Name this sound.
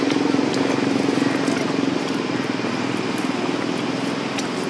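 engine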